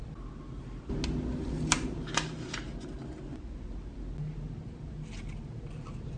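Paper and plastic packaging being handled: a sticker pack's translucent sleeve and paper sticker sheets rustling and crinkling, with a few sharp crinkles about a second and a half to two and a half seconds in and fainter ones later, over a steady low room hum.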